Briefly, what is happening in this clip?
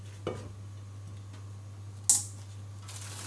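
Wooden spoon stirring a thick pink mixture in a metal pot, knocking lightly against the pot a few times.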